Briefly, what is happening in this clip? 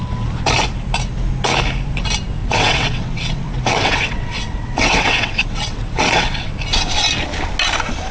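Irregular series of sharp clinks and knocks, like hard objects or metal tools striking one another, over a low steady hum.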